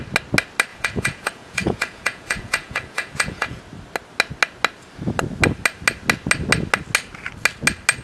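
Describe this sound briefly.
Hand hammer striking an iron rod laid on a hammer head used as an anvil.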